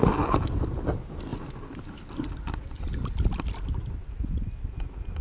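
Water splashing and sloshing in the shallows as a largemouth bass is let go from the hand and swims off, with wind rumbling on the microphone.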